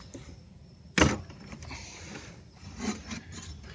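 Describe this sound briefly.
Homemade wood-and-sheet-metal box trap with angle-iron frame being loaded into a car's trunk.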